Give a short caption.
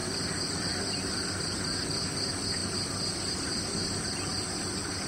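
A faint, steady, high-pitched chorus of insects, one layer with a fast pulsing trill.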